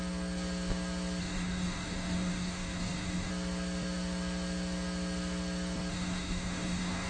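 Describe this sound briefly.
Steady electrical hum with several overtones, left where the voice on the recording has dropped out: a sign of a fault in the recording.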